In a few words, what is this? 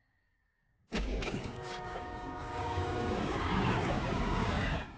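train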